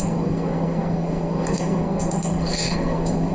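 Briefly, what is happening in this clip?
A few irregular clicks and taps on a computer keyboard, over a steady low hum.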